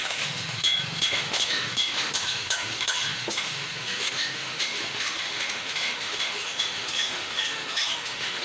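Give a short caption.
Hand-cranked beading rollers pressing a groove into a sheet-steel bucket body as it is turned. Rapid, irregular metallic clicks and clinks run throughout, with the thin sheet briefly ringing.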